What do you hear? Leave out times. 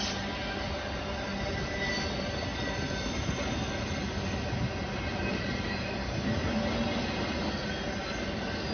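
BNSF double-stack intermodal freight train's well cars rolling past close by: a steady rumble and rattle of steel wheels on rail.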